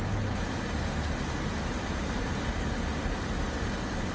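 Steady low rumble and hiss of a car idling, heard from inside the cabin.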